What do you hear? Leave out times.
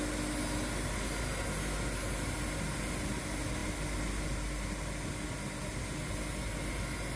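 Seydelmann K120 bowl cutter running, its electric drive motor and knife shaft making a steady machine hum and whine.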